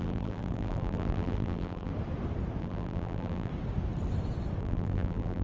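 Sea waves washing against a rock ledge, with wind buffeting the microphone; a steady, even rush with no distinct events.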